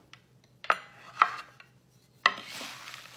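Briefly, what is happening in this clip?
Salad being tossed in a wooden bowl with wooden servers: about five sharp wooden knocks of the servers against the bowl.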